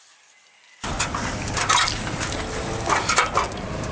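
Ladder clattering as it is handled, with knocks and crunching, starting suddenly about a second in after near silence.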